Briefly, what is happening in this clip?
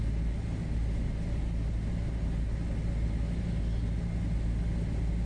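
Steady cabin noise inside a Boeing 777-300 airliner: an even, loud low rumble from its Rolls-Royce Trent engines, with a faint steady whine above it.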